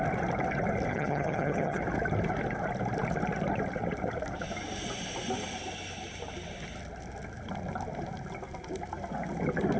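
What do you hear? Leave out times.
Muffled underwater rushing and bubbling of scuba breathing through a camera's waterproof housing: a steady churn of exhaled bubbles.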